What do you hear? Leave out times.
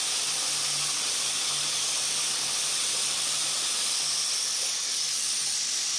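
Textile ring-twisting frame running: a loud, steady whir and hiss of many spinning spindles and rollers over a low, even motor hum.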